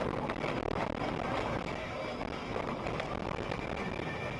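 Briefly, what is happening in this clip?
Vehicle noise, a steady rushing sound as from a car on the road.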